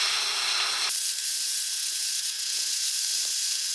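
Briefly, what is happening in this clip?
TIG welding arc hissing steadily as filler rod is fed into a steel sheet-metal patch.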